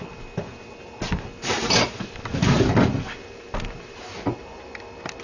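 Scattered knocks and clicks with bouts of rustling and scraping, the handling noise of someone moving about and putting things down, loudest between about one and a half and three seconds in.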